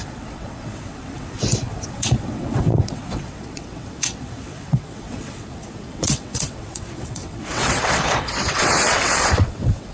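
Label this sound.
tent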